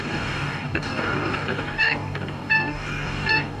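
Diesel engine of Class 43 HST power car 43251 running steadily as its train moves past, a low even hum. Three short high-pitched squeals come about two, two and three-quarter and three and a half seconds in.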